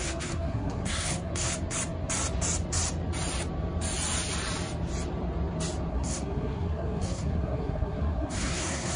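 Metal pump-up tank sprayer wand spraying liquid insecticide in repeated hissing bursts as the trigger is opened and shut, many quick spurts and a few held for about a second. A low steady hum runs underneath.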